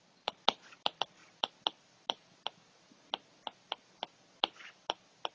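Stylus tapping and clicking on a tablet screen while handwriting: faint, sharp ticks at an uneven pace, about three a second, with a little scratching between some of them.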